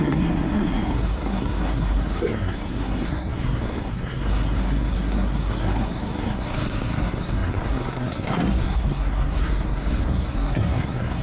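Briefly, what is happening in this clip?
Electric bow-mounted trolling motor running steadily, with a low hum and a thin, steady high whine.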